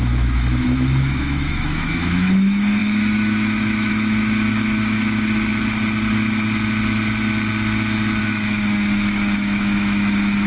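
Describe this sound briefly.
Ultralight trike's pusher engine and propeller running in flight.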